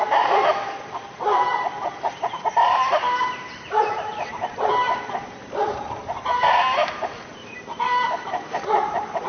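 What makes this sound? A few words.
chicken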